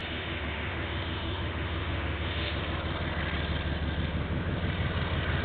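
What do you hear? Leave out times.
Diesel locomotive engine running with a steady low drone, growing gradually louder.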